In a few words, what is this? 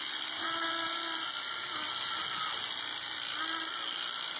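electric shears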